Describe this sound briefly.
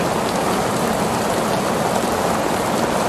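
Heavy rain falling steadily on a parking lot: an even, unbroken hiss of water on hard pavement.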